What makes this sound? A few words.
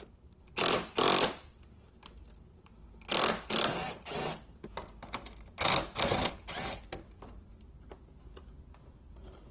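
cordless drill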